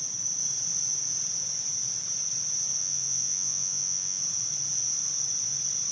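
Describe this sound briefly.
Crickets chirping in a steady, unbroken high-pitched chorus, with a faint low rumble underneath.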